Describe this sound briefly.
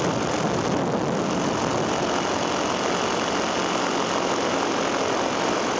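Engine and propeller of an ultralight aircraft running steadily in flight, heard from on board as a loud, even drone with rushing air.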